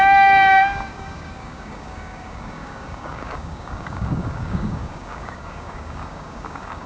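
The small electric propeller motor of a supercapacitor-powered foam toy glider spins up at launch with a quick rising whine. It then holds a steady high whine that fades away within a couple of seconds as the glider flies off.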